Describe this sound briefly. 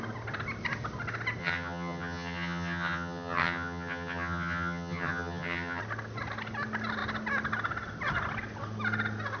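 A flock of wild turkeys calling at close range, toms gobbling among busy, rapid calls, over a steady low hum.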